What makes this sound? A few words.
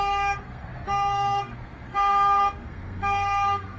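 truck horn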